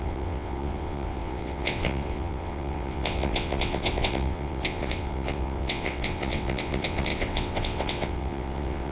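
Small sharp clicks from the side buttons of an Android car stereo head unit being pressed: two clicks about one and a half seconds in, then a quick run of about four clicks a second that stops near the end, as the volume is stepped up. A steady low hum runs underneath.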